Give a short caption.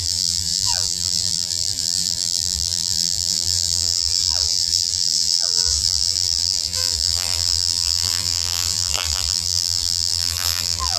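Steady, high-pitched insect chorus, with scattered short, falling chirps from another animal.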